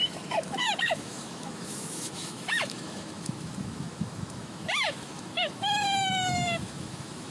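A dog whining: several short high whimpers that rise and fall, then one longer held whine, slightly falling, about five and a half seconds in. Faint rustling of dry leaves underneath as the dogs dig.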